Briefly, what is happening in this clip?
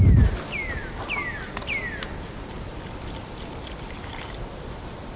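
Small handling sounds of hand-mixing pizza dough on a stone.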